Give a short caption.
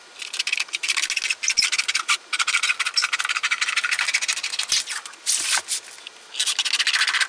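Scribe and marker scratching layout lines onto galvanized sheet metal along a straightedge, in short scraping strokes with pauses between them. The footage is sped up, so the strokes come quick and high.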